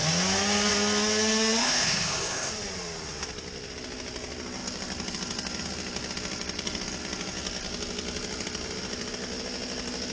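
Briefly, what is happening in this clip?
Two-stroke chainsaw pruning limbs in a tree, revving up in bursts.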